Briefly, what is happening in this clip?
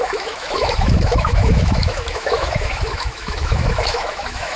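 Water pouring over a low concrete weir into a channel, a steady rushing splash.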